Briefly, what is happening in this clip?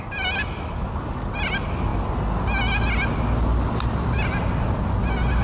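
Birds chirping in short repeated calls.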